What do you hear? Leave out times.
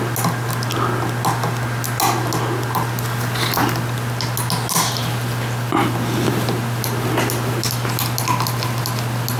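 A lock pick scraping and clicking inside the brass pin-tumbler cylinder of a Zeiss-Ikon cabinet lock as it is picked: many small, irregular metallic clicks, some louder than others, over a steady low hum.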